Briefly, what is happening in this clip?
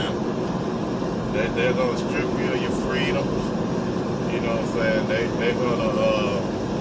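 Steady road and engine noise inside a car's cabin at highway speed, with indistinct speech running over it.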